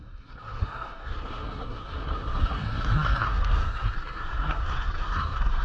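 Wind on a GoPro's microphone: a steady low rumble with a hiss over it.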